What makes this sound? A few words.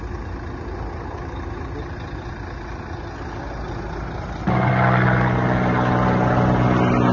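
truck engine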